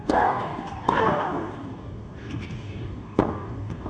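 Tennis ball struck hard by racquets three times during a rally, the first two hits each with a short grunt from the hitting player. The last hit comes about two seconds after the second.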